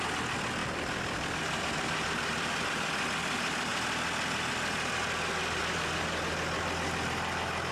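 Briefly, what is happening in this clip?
5.9 L Cummins 24-valve inline-six diesel idling steadily just after a cold start, in its cold-weather high idle, which at this temperature is meant to run on three cylinders.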